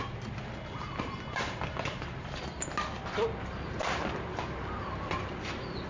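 Badminton rackets hitting a shuttlecock in a doubles rally: sharp hits about a second and a half apart, the loudest about four seconds in, with fainter ticks between.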